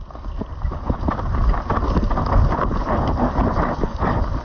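Mountain bike descending a dry dirt trail: tyres running over dirt and the bike rattling with many small clicks and knocks, under a heavy rumble of wind on the microphone. It starts quieter and builds over the first second or so.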